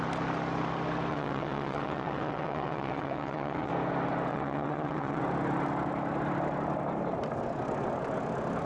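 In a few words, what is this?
truck engine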